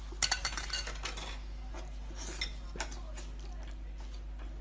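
Close-miked eating sounds of spicy octopus: a quick run of sharp clicks and crackles about half a second in, lasting about a second, then a softer cluster and one more click around three seconds.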